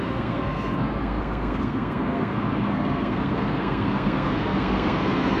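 A CAF rubber-tyred metro train approaching through the tunnel, its rumble growing steadily louder as it nears the station.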